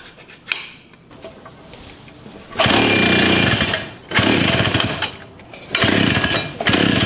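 Pull-starting a two-stroke concrete-saw engine on a vintage minibike. Four rope pulls begin about two and a half seconds in, each spinning the engine over for about a second without it catching. The carburettor bowl has no fuel in it yet.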